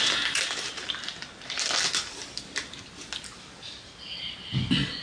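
Crinkling and crackling of a plastic snack wrapper being handled as a piece is taken out, in clusters at the start and again about one and a half seconds in, with a short low sound near the end.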